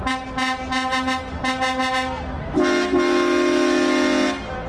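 Truck air horns sounding over a low engine rumble: a rapid run of short toots, then one long blast about three seconds in that lasts nearly two seconds.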